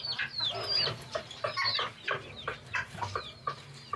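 Birds calling in an aviary: a busy run of short, falling chirps, several a second, mixed with a few louder clucking calls.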